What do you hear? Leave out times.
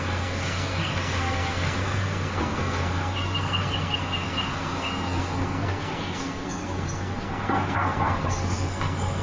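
Radio-controlled model dumper running with a steady low hum.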